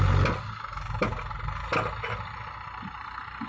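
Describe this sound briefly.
Mahindra tractor's diesel engine running beside a loaded soil trolley.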